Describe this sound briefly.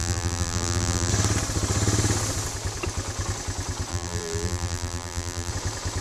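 ATV engine running, worked harder and more unevenly as the quad pushes through brush.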